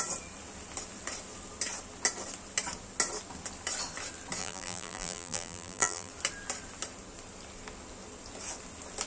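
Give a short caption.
Sliced onions sizzling in hot oil in a heavy black kadai, stirred with a metal spatula that scrapes and clicks against the pan many times at an irregular pace. The onions are being fried until they turn red-brown.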